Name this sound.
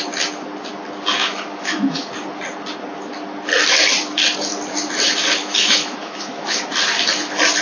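plastic packet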